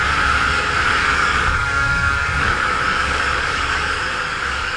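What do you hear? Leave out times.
Wind rushing over the microphone of a moving scooter, with a low rumble underneath, slowly fading away.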